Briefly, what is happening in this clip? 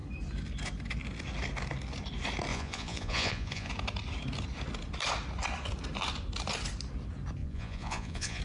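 Scissors snipping through coloured paper in scattered short cuts.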